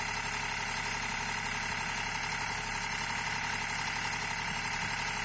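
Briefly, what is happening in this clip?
Eicher 485 tractor's diesel engine running steadily at an even speed, powering the hydraulics of a tractor-mounted backhoe while it digs.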